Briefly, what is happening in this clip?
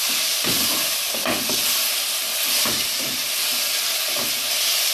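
Sliced collard greens sizzling as they sauté in oil in an aluminium pot, stirred with a wooden spoon that knocks against the pot now and then.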